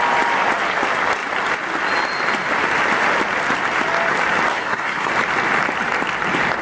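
A large crowd applauding, a dense steady clatter of many hands that eases off slightly toward the end.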